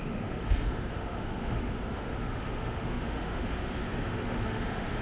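Steady rumbling background noise of an underground train station, with one dull thump just under a second in.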